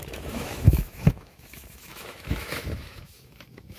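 Plastic packaging wrap crinkling as it is handled and pulled back from a new AC condenser, with a few dull handling bumps, two of them close together about a second in.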